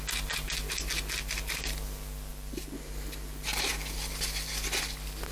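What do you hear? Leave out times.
Felting needle jabbing again and again into wool roving on a felting pad.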